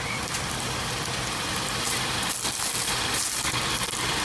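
Footsteps crunching and rustling through dry leaf litter, with a cluster of sharp crackles in the second half.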